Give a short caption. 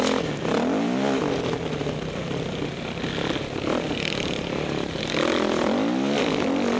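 Off-road dirt bike engines revving up and down over and over as they ride a rough singletrack trail, with scattered sharp knocks and clatter.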